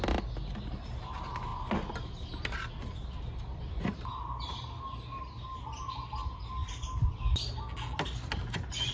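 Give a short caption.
A few sharp clicks and knocks as a Vespa GTS side trim panel is handled and pressed into place against the scooter body, over faint bird chirps and a steady low hum.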